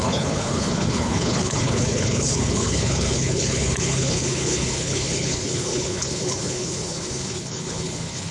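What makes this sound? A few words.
engine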